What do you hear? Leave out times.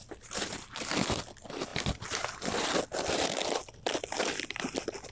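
Crackling, rustling handling noise from a handheld phone's microphone being rubbed and moved, in uneven bursts.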